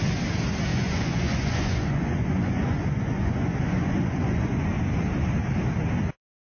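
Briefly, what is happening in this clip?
Muddy flash-flood torrent rushing: a loud, steady wash of churning water.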